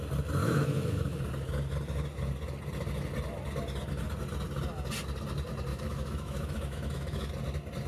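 Supercharged, nitrous-fed small-block Chevrolet V8 in a 1966 Impala idling with a steady low rumble as the car creeps forward after its burnout. A single sharp click about halfway through.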